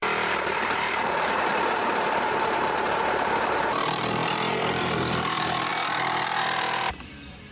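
A loud motor running steadily with a high whine. It cuts off suddenly about seven seconds in.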